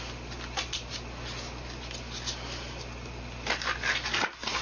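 Hands sliding a leather-covered palette case out of a cardboard sleeve: scattered light scrapes and clicks, then a denser run of scuffs near the end.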